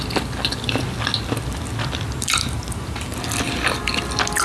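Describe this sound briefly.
Mouth sounds of eating: chewing and biting mouthfuls of spicy fried rice, boiled egg and shrimp, with scattered short wet clicks over a steady low hum.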